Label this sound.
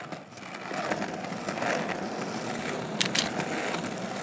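skateboard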